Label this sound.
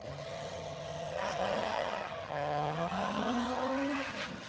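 car engine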